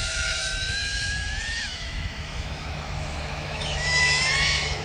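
FPV quadcopter's motors and propellers whining over a low rumble, the pitch sliding up about two seconds in and changing again near the end as the throttle is worked through banking turns.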